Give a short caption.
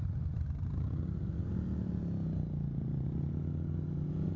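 Air-cooled L-twin of a 2006 Ducati Monster 620 pulling away and accelerating through the gears, heard from on the bike.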